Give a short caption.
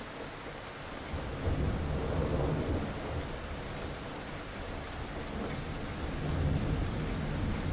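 Heavy rain falling steadily.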